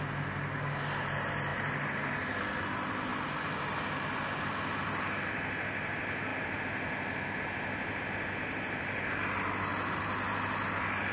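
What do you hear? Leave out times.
Idling diesel truck engines, a steady low hum.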